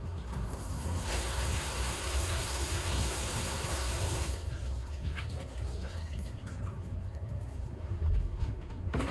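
A shower runs through a handheld shower head, set going with a chrome thermostatic mixer valve. The spray hisses for about three seconds and then shuts off abruptly, followed by scattered drips. A dull knock and a sharp click come near the end.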